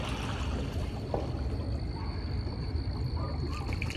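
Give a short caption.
Water lapping and moving against a small boat on a fast river current, with scattered small knocks.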